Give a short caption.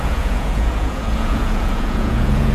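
Road traffic running steadily.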